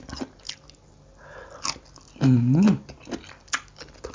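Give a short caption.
Close-miked crunchy chewing of raw vegetables and papaya salad: a steady run of crisp crunches.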